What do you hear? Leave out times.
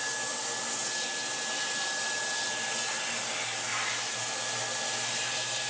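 Pet grooming dryer blowing steadily: a constant rush of air with a steady high whine.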